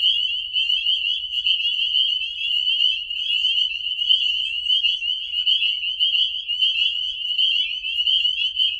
Tumbling Cir, Oakwood, GA, USA - Frogs on a spring evening at Tumbling Creek Woods
Behind the University of North Georgia, a small wetland becomes the venue for a chorus of frogs. I went out there hoping to photograph a heron feeding in a pool, but I came back with this number instead. Recored with Zoom H6 and shotgun mic.